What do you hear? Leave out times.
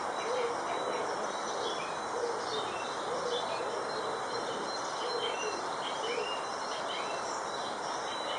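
Garden birds calling over a steady background hiss: short, high chirps from small birds throughout.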